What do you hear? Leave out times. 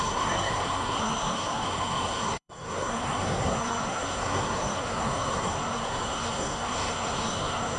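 Steady outdoor background drone.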